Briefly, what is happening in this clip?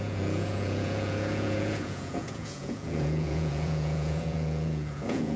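Truck engine heard from inside the cab while driving.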